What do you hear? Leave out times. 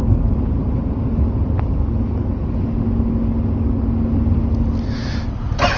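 Road noise and engine hum heard from inside a vehicle driving on the highway.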